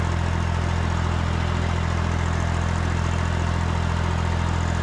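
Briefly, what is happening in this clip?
Ursus C-360 3P tractor's four-cylinder diesel engine running at a steady, unchanging engine speed as the tractor drives across the field, a low, even drone.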